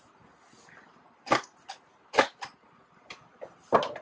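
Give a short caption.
A cardboard shipping box being closed and sealed: a series of sharp thumps and knocks as the flaps are pressed and slapped down.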